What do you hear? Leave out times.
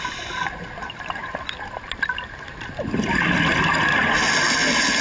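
Scuba diver's regulator breathing underwater.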